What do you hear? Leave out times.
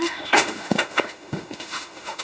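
Scattered sharp knocks and clatters.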